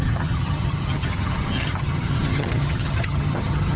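Ford Super Duty pickup's engine running at low speed while the truck creeps in reverse over gravel, with scattered crunches and clicks of stones under the tyres.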